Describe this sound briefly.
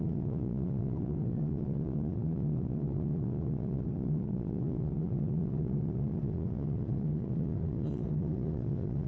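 Steady low rumble of a Boeing 787 Dreamliner cabin in flight: jet engine and airflow noise, even in level throughout.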